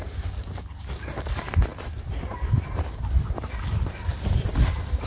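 Footsteps walking over rough ground, irregular low thuds with a few sharper clicks.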